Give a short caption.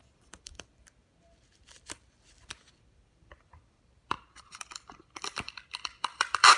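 Sticky tape being pulled off the roll and torn, in several short rips, with scattered light clicks and taps between.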